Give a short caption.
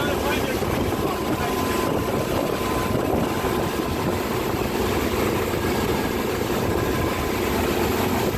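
Wake boat underway: its engine running steadily under the constant rush and wash of the churning wake behind the stern.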